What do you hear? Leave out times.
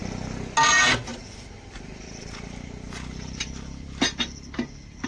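Metal clatter of a long wheel brace working the wheel nuts of a truck's rear dual wheel.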